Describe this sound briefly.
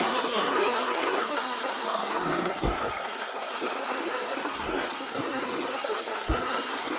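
Blizzard wind blowing across the microphone: a steady rushing noise with a few short low thumps from gusts buffeting it.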